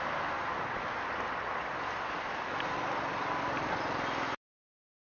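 Distant expressway traffic heard from above: a steady hum of trucks, buses and cars that cuts off suddenly near the end.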